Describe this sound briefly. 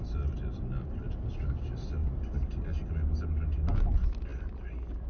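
Inside a car at motorway speed: steady deep tyre and road rumble.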